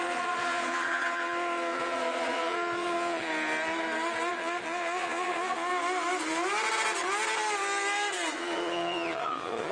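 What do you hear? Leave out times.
Motorcycle engines revving up and down again and again during stunt riding, with tyre squeal from burnouts.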